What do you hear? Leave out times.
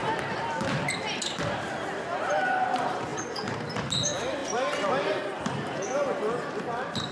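Basketball dribbled on a hardwood gym floor, with spectators' voices and shouts ringing through a large gymnasium and a few short high squeaks.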